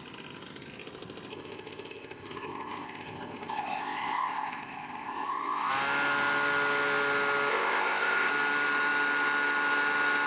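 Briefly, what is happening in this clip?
A handheld gas leaf blower starts and revs up to a steady high-speed run, blowing into the turbocharger intake of a homemade twin-spool turboshaft engine to spin it for starting.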